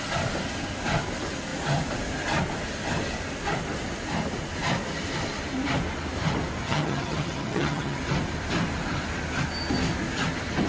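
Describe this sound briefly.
A steam-hauled passenger train passing close by.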